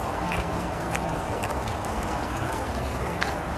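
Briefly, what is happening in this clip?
Steady rain falling, with scattered sharp drips landing close by.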